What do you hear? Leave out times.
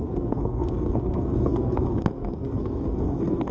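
Wind rushing over the microphone of a handlebar-mounted action camera on a moving bicycle, with tyre rumble on pavement.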